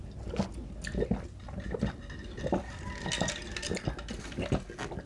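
Water being drunk from a glass in gulps: a steady run of swallows, a little more than one a second.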